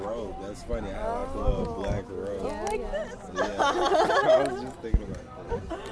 B St, San Rafael, CA, USA - rap battle and conversation
outside libation bottleshop in downtown san rafael. rap battle between local guys. some of them smoke weed. a few separate individuals talk about what it's like to work nearby.